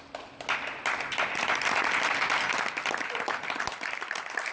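Spectators applauding in a gym, a crowd of hand claps that swells about a second in and thins out near the end.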